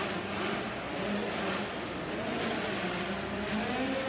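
Several dirt bike engines revving on a race track, their pitch rising and falling continuously as the riders work the throttle.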